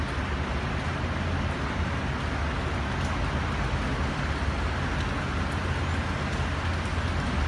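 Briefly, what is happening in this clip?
Steady storm rain falling on the street and roofs, mixed with the sound of traffic on the wet road.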